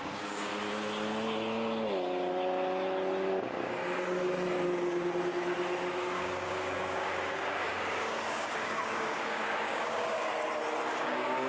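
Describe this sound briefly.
Car engines driven hard on a race track, revving up and down through the gears as the cars pass by, with a sharp drop in pitch as one goes past and a sudden drop at a gear change. Tyres squeal now and then.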